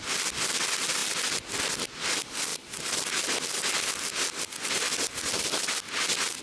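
Ground fountain firework spraying sparks, a dense hissing crackle, played backwards so that each surge swells up and then cuts off sharply.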